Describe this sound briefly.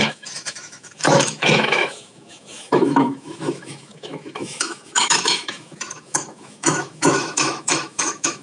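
Small steel hardware clinking and clicking: bolts, washers and nuts handled and an open-end wrench tightening nuts, with scattered sharp knocks as the parts are set down.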